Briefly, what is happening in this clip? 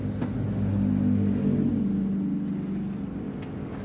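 Road traffic.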